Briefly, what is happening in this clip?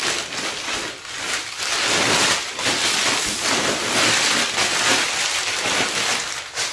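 Crumpled brown packing paper crinkling and rustling as it is pulled out of a long cardboard shipping box, with the box's cardboard flap being handled.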